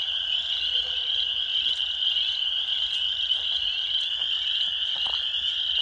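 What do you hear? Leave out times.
A dense spring chorus of spring peepers: countless high, short, rising peeps overlapping into one steady ringing chorus. A low rumble runs underneath.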